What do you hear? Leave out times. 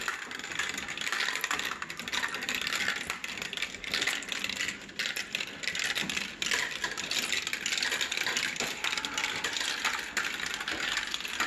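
Marbles rolling and clattering through plastic marble-run funnels and tubes and along orange plastic Hot Wheels track, a dense rattle of small clicks.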